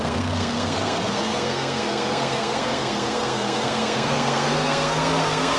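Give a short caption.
Two-wheel-drive pulling truck's engine at full throttle, its pitch climbing as it drags the weight-transfer sled down the track.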